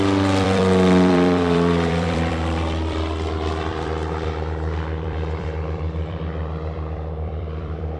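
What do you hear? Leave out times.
A Mooney M20J-converted single-engine propeller airplane taking off and climbing out past the listener.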